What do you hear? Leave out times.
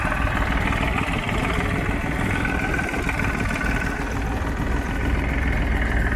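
Vintage farm tractor engine running steadily, loud and close.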